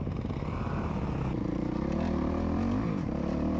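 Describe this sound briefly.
2019 Suzuki RMZ450 single-cylinder four-stroke dirt bike engine with a Yoshimura RS-12 full exhaust, ridden hard: the engine pitch rises and falls again and again as the throttle is opened and closed and the gears change.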